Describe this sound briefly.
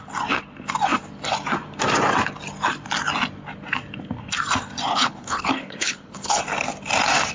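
Freezer frost being bitten and chewed.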